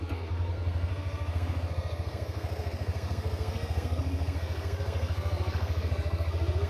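A small engine running steadily close by, a low hum with a fast, even throb that holds at the same level throughout.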